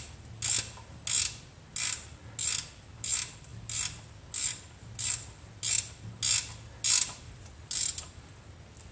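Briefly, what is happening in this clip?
Hand ratchet with a 14 mm socket tightening a pinch bolt by hand.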